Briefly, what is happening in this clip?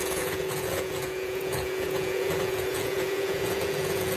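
Electric mixer running steadily as it whips, with a rattly motor hum.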